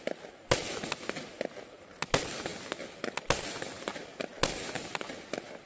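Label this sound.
fireworks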